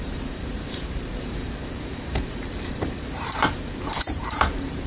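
Sharp clicks and knocks of a hand-worked oboe cane gouging machine as the cane is flipped in the bed and the blade carriage is worked. It is quiet at first, then a scatter of short clacks comes in the second half, the loudest a little past the middle.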